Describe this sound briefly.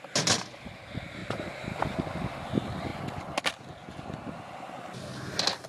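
Skateboard wheels rolling on asphalt, broken by several sharp wooden clacks of the board popping and landing during flatground tricks.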